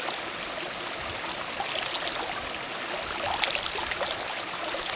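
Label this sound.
stream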